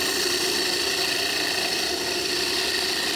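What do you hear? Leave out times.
Lathe chisel cutting the face of a walnut plate spinning on a wood lathe.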